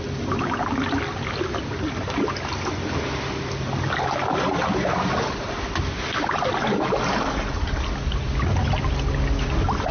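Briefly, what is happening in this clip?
Canoe paddle strokes in calm water.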